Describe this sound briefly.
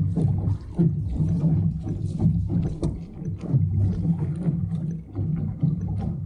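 Lake water lapping and splashing against the hull of a small Sunfish sailboat under way, a continuous uneven wash with many small irregular splashes.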